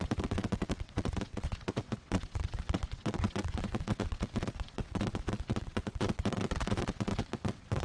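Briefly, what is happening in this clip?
Aerial fireworks shells launching and bursting.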